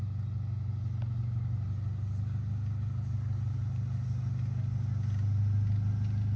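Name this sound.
car exhaust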